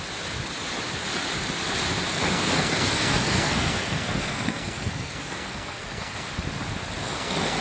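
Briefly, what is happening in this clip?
Sea surf washing and breaking against a rocky shore of large boulders, swelling louder a few times as waves come in. Wind buffets the microphone with a low rumble.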